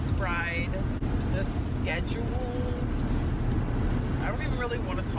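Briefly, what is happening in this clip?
A woman talking over the steady low rumble of a moving car, heard from inside the cabin.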